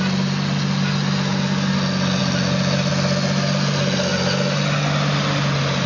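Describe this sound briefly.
Large John Deere tractor's diesel engine running under load as it pulls a cultivator across stubble.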